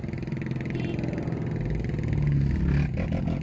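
Car engine and exhaust accelerating, building to its loudest about two and a half seconds in, then easing off.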